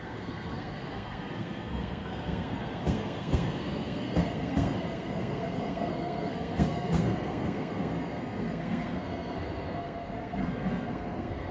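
Ainokaze Toyama Railway 521 series electric train pulling away and passing. Its traction motor whine climbs in pitch as it gathers speed, and there is a run of sharp clacks as the wheels cross rail joints. The train noise eases near the end as it leaves.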